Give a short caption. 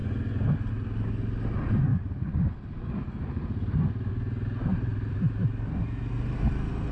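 Suzuki King Quad 750's single-cylinder four-stroke engine running steadily on the trail.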